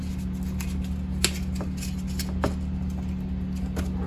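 Hands handling an LED fog light pod and its metal mounting bracket, making scattered light clicks, taps and rustles, over a steady low hum.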